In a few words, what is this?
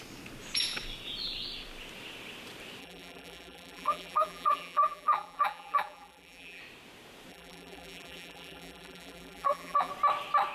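turkey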